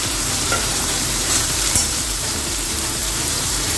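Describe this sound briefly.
Cauliflower florets and radish sizzling as they fry in hot mustard oil in a steel kadai, stirred with a metal spatula that clicks against the pan now and then.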